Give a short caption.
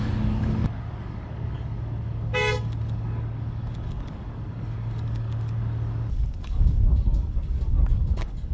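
Diesel locomotive engine running steadily with a low hum as it moves the rocket's rail transporter.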